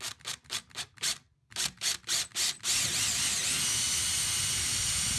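Cordless drill boring a pilot hole through sheetrock into a wood stud: the trigger is pulsed in short bursts, about four a second, to start the hole, then about three seconds in the drill runs steadily with a constant whine.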